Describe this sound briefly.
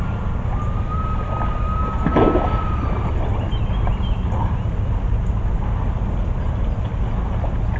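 Outdoor ambience with a steady low rumble and a faint wavering high tone. A few sharp knocks of someone moving about on a wooden dock stand out.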